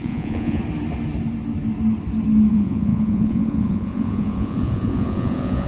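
Sydney Trains double-deck electric train moving along the platform: a low rumble of wheels on rail with a steady motor hum. Near the end the electric motors rise into a climbing whine as the train gathers speed.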